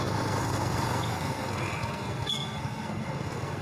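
A motor vehicle's engine hum fading away as it passes, with a short, sharp, high squeak about two and a half seconds in.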